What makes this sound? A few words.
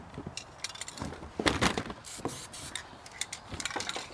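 handling noise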